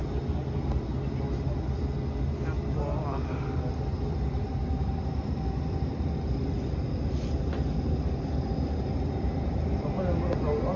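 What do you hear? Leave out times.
Steady low drone of a city bus's engine and road noise, heard inside the passenger cabin while the bus drives along.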